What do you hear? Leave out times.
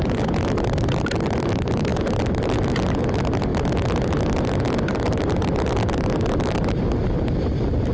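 Tornado wind buffeting an exterior-mounted camera's microphone: a loud, continuous rumble.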